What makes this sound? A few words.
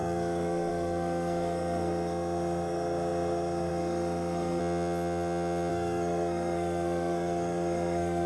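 air compressor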